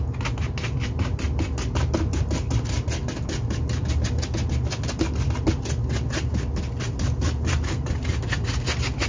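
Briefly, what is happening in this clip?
Rapid, continuous tapping of a crumpled wad dabbing acrylic paint onto a stretched canvas, over a steady low hum.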